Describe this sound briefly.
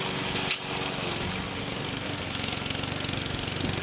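Small gas engine of an MTD 20-inch push mower (Briggs & Stratton) running steadily as the remote-controlled mower drives over grass.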